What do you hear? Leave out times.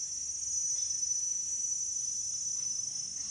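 A chorus of insects shrilling steadily in a continuous high-pitched band.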